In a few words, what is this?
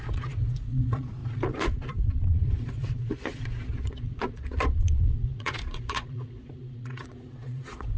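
RC car body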